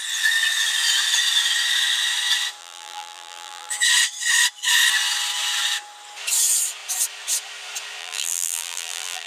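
A bandsaw cutting tapers in wooden strips in a few short cuts. About six seconds in, a 4 x 36 inch belt sander takes over, smoothing the rough sawn edges in several short passes.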